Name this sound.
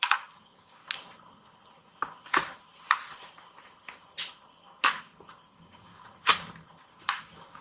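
kitten paws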